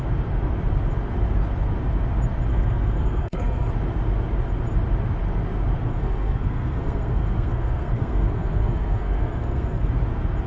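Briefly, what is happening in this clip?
Steady road and engine noise inside the cabin of a Maruti Suzuki Baleno on the move, a low, even rumble.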